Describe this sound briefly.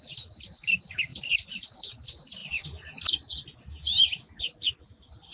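Plain prinia calling: rapid runs of sharp ticking notes mixed with chattering, warbled notes.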